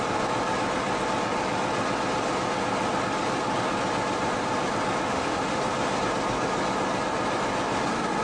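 A crane's engine running steadily at idle, a constant hum with a noisy edge and no change in pace.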